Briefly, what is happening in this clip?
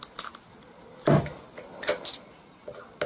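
Small clicks and ticks of a T-handle hex key working a small screw in an airgun's metal action.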